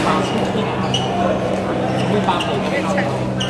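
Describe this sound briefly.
Busy badminton hall: voices from around the courts, sharp racket strikes on shuttlecocks and short high squeaks, over a steady low hum.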